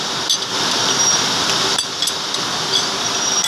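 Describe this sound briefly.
Metal lathe turning a steel bar: a steady running noise with a low hum, broken by frequent, irregular sharp clinks of metal chips coming off the cut.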